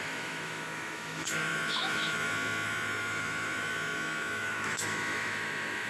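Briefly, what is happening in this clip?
Xiaomi Enchen electric hair clipper running with a steady buzzing hum.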